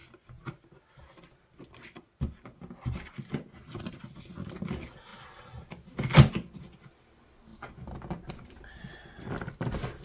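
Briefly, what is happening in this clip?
Large cardboard box being handled and pried open with a metal teaspoon: scattered light taps, scrapes and rustles of cardboard.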